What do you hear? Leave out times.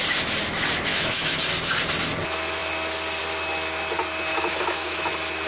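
Wet sandpaper rubbed by hand over primer on a metal trunk lid, a rapid scratchy rubbing.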